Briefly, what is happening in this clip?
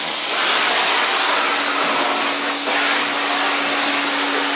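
Vacuum cleaner running with its wand and brush nozzle drawn through a long-haired dog's coat: a steady rushing suck with a steady motor hum under it. Two brief knocks come late on.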